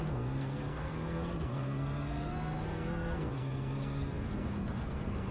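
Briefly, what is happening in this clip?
Rally car engine at high revs, heard from inside the cabin on a gravel stage, with a constant rush of tyre and road noise.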